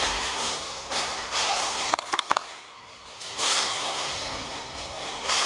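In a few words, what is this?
handling noise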